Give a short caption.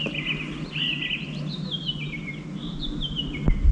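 Songbirds singing: a run of chirps and short trills, several falling in pitch.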